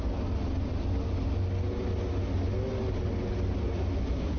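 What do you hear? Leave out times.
The diesel engine of a Sherp all-terrain vehicle running steadily under load, with a heavy low rumble.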